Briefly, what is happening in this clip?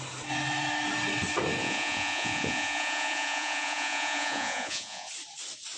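CNC panel drilling and milling machine cutting melamine-faced board with its dust extraction running.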